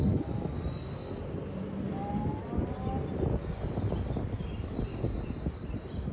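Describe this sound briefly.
Riding noise from an electric-converted vintage Vespa scooter: steady wind and road rumble with no engine beat, plus a few short squeaks.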